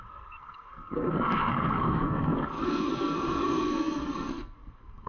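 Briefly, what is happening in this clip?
Underwater audio of a scuba diver breathing through a regulator.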